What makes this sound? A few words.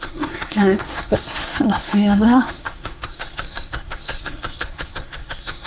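felting needle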